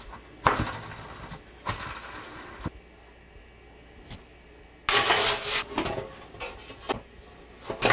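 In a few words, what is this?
scrubbing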